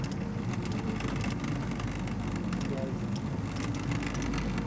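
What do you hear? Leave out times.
Boat engine running steadily at trolling speed, a low hum.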